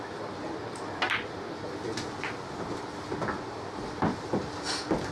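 Snooker balls clicking and knocking: a sharp click about a second in, then several more over the next few seconds, the loudest near the end, as the black is potted and handled. A steady low hum of the room runs behind.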